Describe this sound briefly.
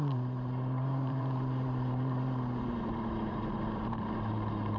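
Ski-Doo 900 turbo snowmobile's three-cylinder four-stroke engine, heard from the rider's seat, pulling along a trail as the throttle is worked: the engine note climbs and falls several times, with a long climb that drops off sharply late on. Steady rush of wind and track noise underneath.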